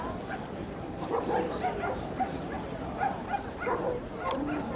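Dogs barking repeatedly, short barks coming roughly every half second, over a steady background of crowd noise.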